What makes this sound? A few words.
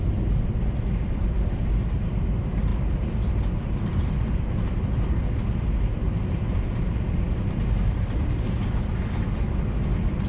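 high-speed train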